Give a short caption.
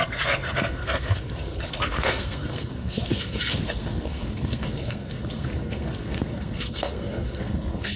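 American Bully dog panting close to the microphone while playing, open-mouthed, with bumps and rubbing as the phone is jostled against it.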